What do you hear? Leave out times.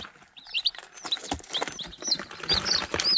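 A brood of young Icelandic chicks peeping.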